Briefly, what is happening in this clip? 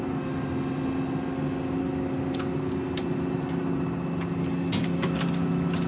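Volvo excavator running steadily with a low, even engine and hydraulic hum as its gravel-loaded bucket swings over the pool forms.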